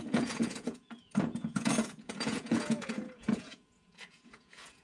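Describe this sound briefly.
Hand tools clinking against metal.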